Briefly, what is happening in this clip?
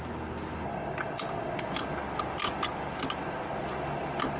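Saab C900 seat belt buckle being worked by hand: a long run of sharp plastic and metal clicks and rattles as the new 3D-printed PLA release buttons are fitted and pressed and the metal latch plate is pushed in and released.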